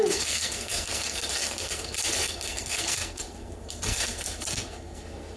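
Foil wrapper of a Bowman baseball card pack crinkling and tearing as gloved hands open it, in a run of sharp crackles that dies away about four seconds in.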